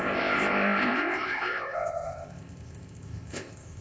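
A door creaking slowly open on its hinges: one drawn-out squeal rising in pitch for about two seconds, then stopping. One short click follows near the end.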